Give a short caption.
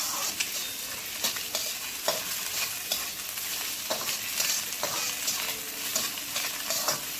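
Kimchi fried rice sizzling in a wok over high heat, with a metal turner scraping and clicking against the pan many times as the rice is stir-fried.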